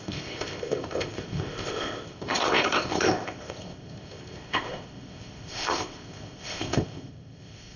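Rummaging through a box of Christmas decorations: a cluster of clinks and rattles about two seconds in, then a few single clicks. Near the end there is a short breathy sound.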